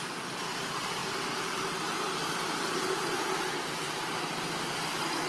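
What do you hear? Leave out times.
Steady outdoor background noise: an even hiss with a faint low hum, like distant traffic, slowly growing louder.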